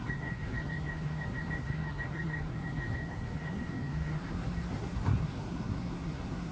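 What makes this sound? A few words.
tram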